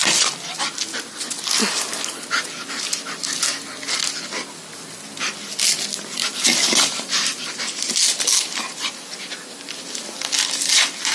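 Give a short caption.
German Shepherd gnawing and tearing at the fibrous husk of a coconut, giving short, irregular crunching and ripping sounds, with panting between bites.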